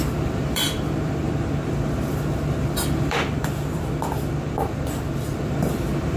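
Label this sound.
dishes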